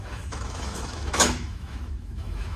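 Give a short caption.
Hotel closet doors being handled and closed.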